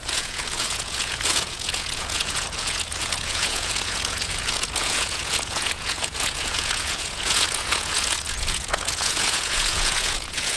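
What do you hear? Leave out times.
A plastic bag worn as a glove crinkling and rustling continuously as a hand rubs chili marinade into raw whole chickens, with many small crackles throughout.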